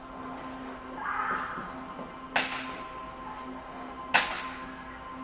recorded through the kitchen window. children play war outside and Phill Niblock CD is playing in my room. drone and toy guns